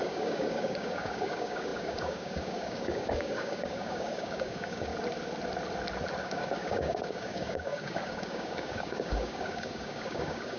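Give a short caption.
Water heard underwater through a camera.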